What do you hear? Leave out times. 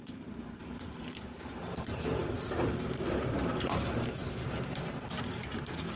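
Side cutters snipping off the excess tails of plastic cable ties, heard as irregular sharp clicks and snaps mixed with the rustle of wires and plastic being handled.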